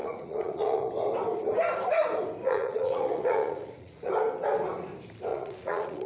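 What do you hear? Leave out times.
Dogs barking in a shelter kennel block, one bark after another with hardly a pause.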